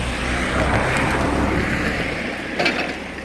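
Roadside traffic: a low engine hum, then a passing vehicle's rush that swells and fades over a second or two. A single sharp click comes about three seconds in.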